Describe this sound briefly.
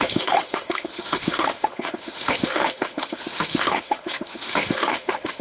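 Hydraulic ram pump running.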